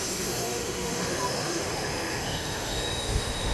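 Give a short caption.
Steady mixed din of a street procession: voices with long, drawn-out held tones running over them.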